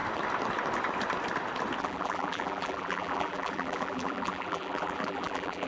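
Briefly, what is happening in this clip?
Stadium crowd applauding steadily, a dense patter of many hands clapping.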